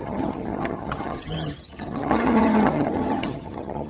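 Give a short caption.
Scale RC rock crawler climbing a rock ledge.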